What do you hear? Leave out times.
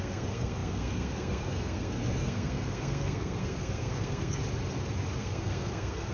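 Steady low mechanical hum and rumble, engine-like, with a constant hiss above it.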